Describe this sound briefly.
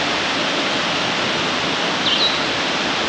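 Steady rushing noise of a waterfall.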